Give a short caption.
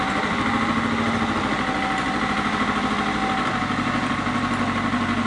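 Satoh Beaver S370 compact tractor's engine running steadily while clearing snow.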